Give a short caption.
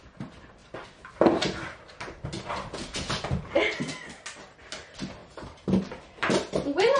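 A dog playing with a rope toy, making short dog sounds and scuffles in irregular bursts.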